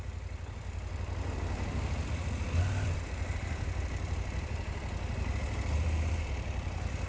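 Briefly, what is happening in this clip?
KTM 790 Adventure's parallel-twin engine running as the motorcycle rides along, with a steady low rumble.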